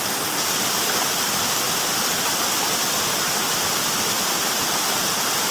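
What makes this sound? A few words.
stream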